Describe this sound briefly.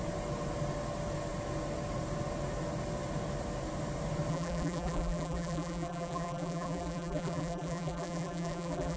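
Steady hum of running industrial boiler-room machinery, with a constant high whine over a low drone.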